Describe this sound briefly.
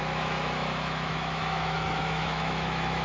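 KOVO EW240G engine-driven welding generator's petrol engine running steadily.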